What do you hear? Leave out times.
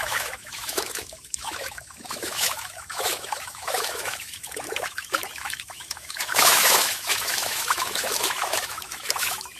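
Shallow muddy paddy water splashing and sloshing in irregular bursts as a big catfish is grabbed and held down by hand and waded through.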